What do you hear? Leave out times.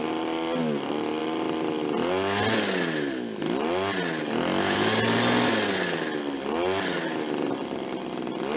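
Small two-stroke chainsaw engine running on a cheap clone carburetor.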